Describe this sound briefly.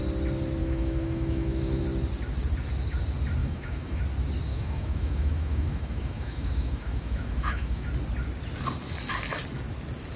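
Chorus of insects, crickets among them, making a steady high-pitched drone with a fast, even pulsing trill above it.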